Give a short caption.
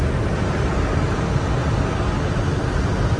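Steady flight-deck noise of a Boeing 747-400 in flight on approach: an even, deep rush of airflow and air-conditioning.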